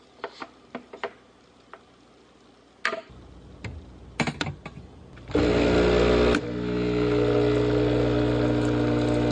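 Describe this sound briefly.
Coffee beans poured and rattling, with clicks and knocks from handling the grinder hopper and jars.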